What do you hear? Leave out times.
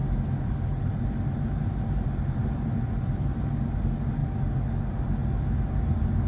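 Steady low mechanical hum with a faint steady tone above it, unchanging throughout.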